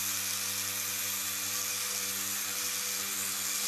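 Mirka Ceros electric random-orbit sander with a 3-inch pad running steadily, sanding a stainless steel exhaust pipe with 600-grit paper: a constant motor hum under a bright hiss of abrasive on metal.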